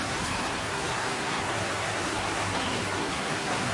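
Steady rushing hiss of water on a flooded street.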